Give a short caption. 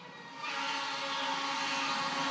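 Fire ladder truck approaching with its Federal Q mechanical siren.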